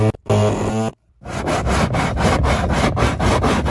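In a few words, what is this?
sawing plastic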